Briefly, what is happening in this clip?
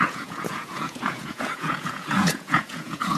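Two leashed bully-breed dogs on a walk: their breathing, with quick small clicks and taps all the way through.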